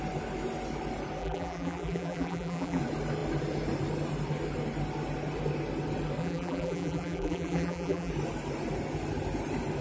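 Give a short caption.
Fabric laser cutting machine running as it cuts printed sportswear fabric: a steady mechanical hum and whir with a faint high whine over it.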